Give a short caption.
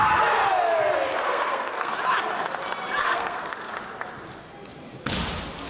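Kendo fencers' kiai: long yells that slide down in pitch, each set off by sharp impacts of bamboo shinai strikes and stamping on a wooden floor. This comes in three flurries.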